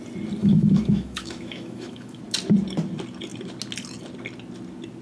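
A man chewing a bite of Flamin' Hot Cheetos–coated fried pickle, with soft mouth sounds and a few short smacks and clicks.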